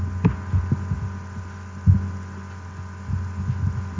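Steady electrical hum from a home computer recording setup, with soft, irregular low thumps and one sharper click about half a second in, typical of desk and computer-mouse handling.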